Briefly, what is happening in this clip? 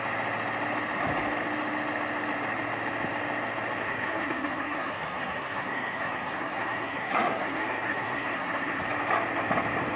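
Scania timber truck's diesel engine running steadily while it drives the loader crane unloading oak logs.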